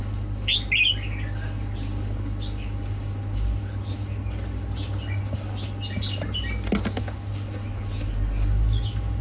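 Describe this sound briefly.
Caged Chinese hwamei (laughingthrush) giving short sharp chirps now and then.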